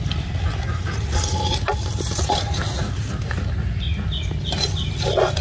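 Fingers rummaging and rustling through loose shredded palm-trunk pith, with two sharp knocks about one and a half seconds in and a shorter knock near the end.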